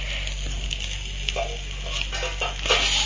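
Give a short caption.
A metal spatula scraping and stirring spiced rice in a metal pan in a few short strokes, over a faint sizzle of frying.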